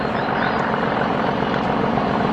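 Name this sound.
diesel locomotive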